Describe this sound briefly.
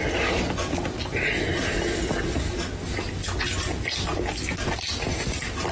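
A person chewing a mouthful of breakfast Hot Pocket, close to the microphone: faint, irregular soft clicks and smacks of chewing.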